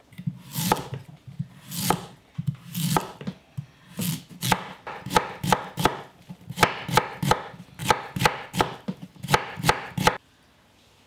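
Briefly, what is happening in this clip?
Kitchen knife cutting a Korean radish on a wooden cutting board, each stroke a crisp crunch through the radish ending in a knock on the board.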